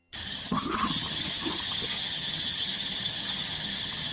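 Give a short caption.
Steady, high-pitched drone of insects outdoors.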